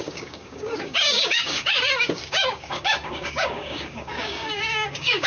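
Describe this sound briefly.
Japanese Chin puppies yipping and barking as they play.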